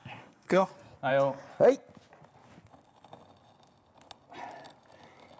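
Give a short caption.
Two men straining while bending a thick pine trunk with a metal bar: short effortful breaths, sighs and grunts with a few brief vocal sounds, in scattered bursts with pauses between.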